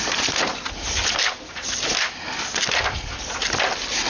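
Pages of a textbook being turned and flipped through, a quick run of papery swishes and rustles.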